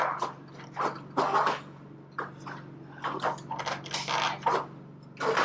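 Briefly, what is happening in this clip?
Aluminum trim stock being worked in a sheet-metal brake.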